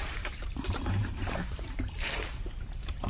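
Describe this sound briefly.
Hands groping in a shallow muddy pool.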